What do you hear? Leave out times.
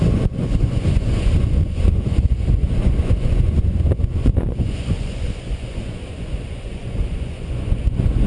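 Wind buffeting the bike-mounted camera's microphone over the rumble of mountain bike tyres on dry, rocky dirt singletrack, with a few sharp knocks as the bike hits bumps.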